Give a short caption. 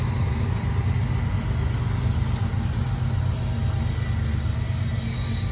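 BNSF freight train led by four GE diesel-electric locomotives (a Dash 9-44CW, an AC4400CW, an ET44C4 and an ES44AC) passing.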